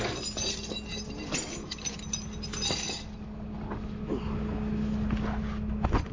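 Steel tow chain and hooks clanking and rattling as the chain is pulled out and hooked under a van's frame, with sharp metal clinks throughout and the loudest clank near the end. The tow truck's engine runs with a steady low hum underneath.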